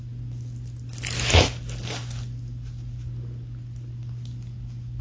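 A brief crinkling rustle a little over a second in, from a diamond painting canvas being handled, over a faint steady low hum.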